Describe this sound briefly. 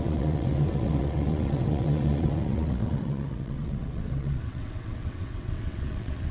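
Drain-jetting machine's engine running steadily while the high-pressure hose flushes a kitchen drain clogged with grease.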